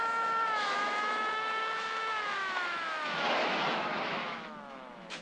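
Police car siren holding one steady tone, then sliding down in pitch as a rush of car noise swells and passes, the whole fading away; a few sharp clicks near the end.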